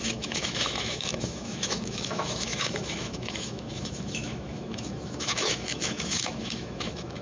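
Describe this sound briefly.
A sheet of paper being folded and creased by hand: irregular dry rustles and crinkles as fingers press and run along the fold.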